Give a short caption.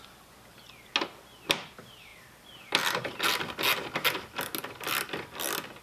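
Socket ratchet with a 10 mm socket clicking fast as it loosens a taillight's bolts. It comes in three runs.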